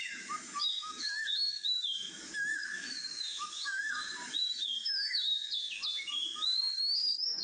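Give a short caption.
Dense birdsong: many small birds chirping and whistling at once, quick rising and falling notes overlapping without pause.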